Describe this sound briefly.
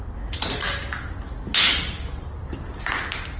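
Footsteps scuffing and crunching on a gritty, debris-strewn floor: about five short, uneven scrapes.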